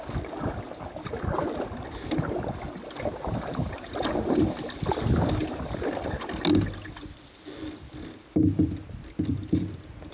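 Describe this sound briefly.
Canoe being paddled.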